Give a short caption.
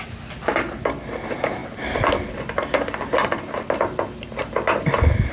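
A screwdriver working the screws of an electric water heater's metal access cover: a long run of small, irregular metallic clicks and clinks as the screws are backed out.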